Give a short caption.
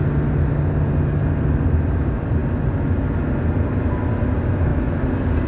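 Toyota Coaster minibus on the move: steady engine and road noise heard from inside the cabin.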